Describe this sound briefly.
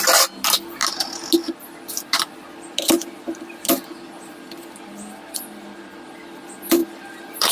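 Kitchen knife cutting through an apple and knocking on a hard stone countertop.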